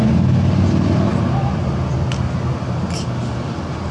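A motor vehicle's engine running with a low, steady drone that slowly fades away, with two faint clicks in the second half.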